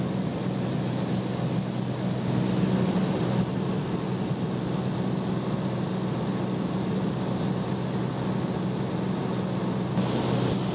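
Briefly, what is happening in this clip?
Light propeller aircraft's engine running steadily, a constant drone. It shifts slightly in tone a couple of times.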